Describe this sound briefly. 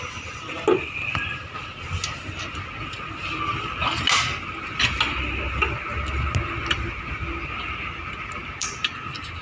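Small plastic wire connectors clicking and rattling as they are handled and plugged together in a scooter's wiring harness: scattered sharp clicks.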